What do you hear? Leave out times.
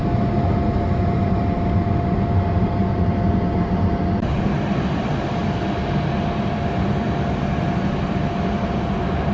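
Airbus A320-family jet engines at takeoff power: loud, steady jet noise with a held whining tone as the airliner rolls and climbs away.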